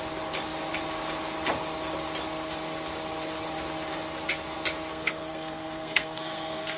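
Milling machine table being wound slowly along under a dial indicator: light, irregular ticks and clicks from the table feed, a few sharper ones past the middle, over a steady faint hum.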